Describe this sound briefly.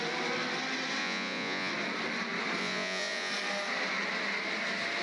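Several historic 1960s Formula One racing cars running at speed, heard as a steady, loud mix of overlapping engine notes at different pitches.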